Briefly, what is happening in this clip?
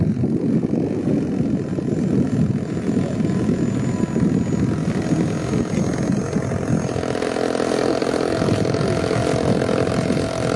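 Radio-control model floatplane's single propeller motor running steadily as it taxis on the water, with a rough rushing sound underneath.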